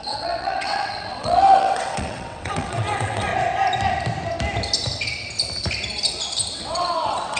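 Basketball being dribbled on a sports-hall court, with sneakers squeaking on the floor and players' voices echoing in the large hall.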